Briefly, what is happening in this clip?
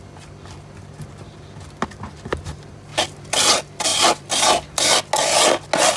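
Metal spoon scraping sauce paste from the bottom of a dish in a run of quick, short strokes.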